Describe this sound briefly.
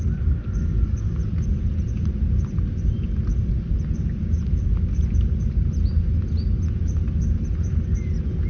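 Birds calling from the mangroves.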